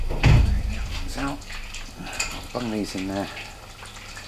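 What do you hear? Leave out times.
Metal pots and pans clattering on a gas hob.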